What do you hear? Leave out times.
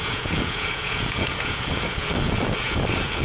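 Wind buffeting the microphone of a REPLAY XD 1080 action camera riding with a road-racing bike pack, over a steady rush of road and tyre noise.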